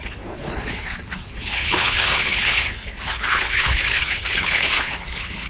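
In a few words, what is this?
concrete hand tools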